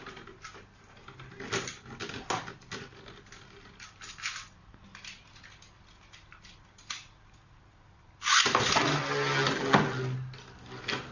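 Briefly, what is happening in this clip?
W5-brand Judgement Joker Beyblade top clicking and rattling as it spins in a plastic stadium.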